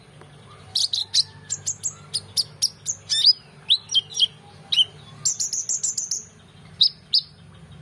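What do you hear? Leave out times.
Male kolibri ninja (purple-throated sunbird) singing excitedly and without pause: fast runs of high, thin chirps, sweeping notes and rattling trills in varied phrases that carry mimicked calls of other birds. A faint low hum sits underneath.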